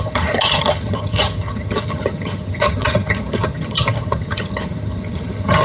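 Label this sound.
chewing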